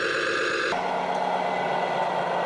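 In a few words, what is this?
RC truck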